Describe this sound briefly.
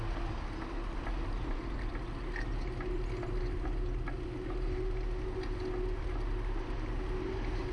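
Wind buffeting the microphone on a moving bicycle, a steady low rumble, with tyre noise on the asphalt.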